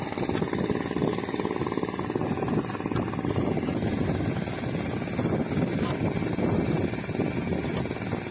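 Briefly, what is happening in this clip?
A machine running steadily with a rough drone.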